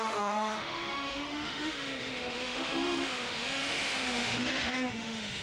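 Rally car engines at full throttle as the cars pass on a stage. First a Vauxhall Chevette HSR rises in pitch as it accelerates past. After a cut about half a second in, a Ford Escort Mk2 runs hard, its pitch stepping down and up with gear changes under a rushing hiss. A rising engine note starts again near the end.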